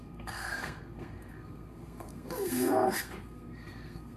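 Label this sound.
child's voice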